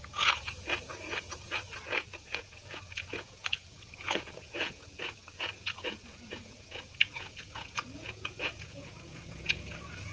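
Food being chewed and crunched, a run of irregular crisp clicks about two or three a second.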